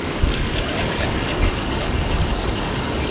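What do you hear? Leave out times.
Storm wind rushing over the microphone, a steady low rumble.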